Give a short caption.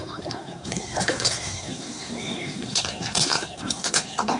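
Plastic hair-colour bottles and caps handled, and an applicator nozzle screwed onto a bottle: scattered light clicks and knocks.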